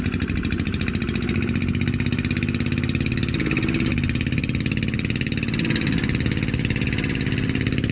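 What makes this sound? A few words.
boat engine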